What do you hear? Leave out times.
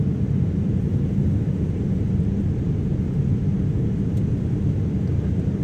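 Steady in-flight cabin noise inside a Boeing 787-10 airliner: an even, low rush of airflow and engine drone with a thin hiss above it, unchanging throughout.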